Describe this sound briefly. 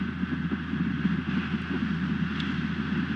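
Strong wind buffeting an outdoor camera microphone: a loud, continuous rushing rumble with a thin steady high tone running through it.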